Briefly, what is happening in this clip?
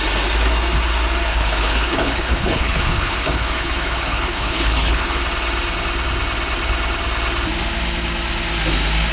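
Caterpillar tracked excavator's diesel engine running steadily and revving up and down as the arm works under load.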